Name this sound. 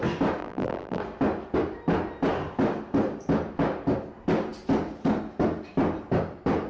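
hammer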